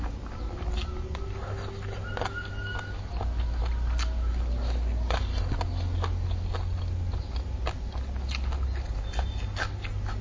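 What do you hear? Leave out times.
Close-miked eating: a mouthful of fried tofu and tempeh with chilli sambal being bitten and chewed, with many small sharp crunches scattered throughout. A steady low hum runs underneath.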